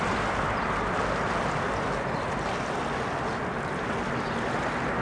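Steady rushing of flowing floodwater, an even hiss with no breaks.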